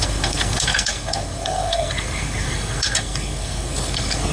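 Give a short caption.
A 17 mm spanner working the high-pressure fuel line nut on a diesel injector.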